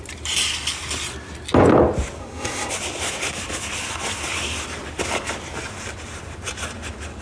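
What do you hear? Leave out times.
A paper towel rubbing and wiping hard plastic seatbelt buckle covers.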